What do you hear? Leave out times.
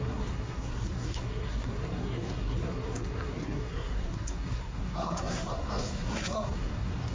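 Indistinct talk over a steady low hum.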